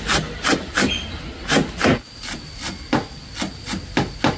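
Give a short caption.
Repeated sharp knocks on wood: a couple of single strikes.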